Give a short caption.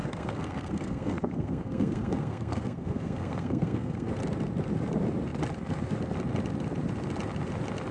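Wind buffeting the microphone over the steady rumble of a vehicle moving along a road.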